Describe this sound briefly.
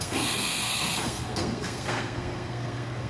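Industrial machinery running.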